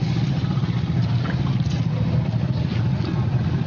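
A vehicle engine running steadily close by: a loud, unchanging low rumble.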